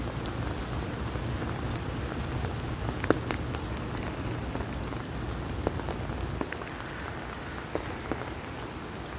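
Steady rain falling on an umbrella held overhead, with scattered sharp drip ticks.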